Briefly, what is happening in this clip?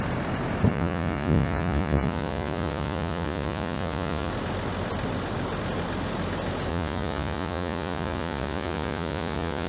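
An engine running steadily under an even rushing noise.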